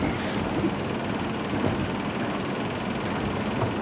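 Steady low background noise with a faint hum and a few soft knocks of movement.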